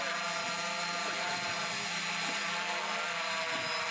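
Tarot FY680 hexacopter hovering overhead, its six electric motors and propellers giving a steady buzz made of several held tones over a hiss.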